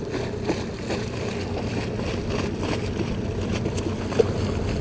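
A motor boat's engine running steadily as it cruises past on the river, a low drone growing slightly louder, with a few faint knocks.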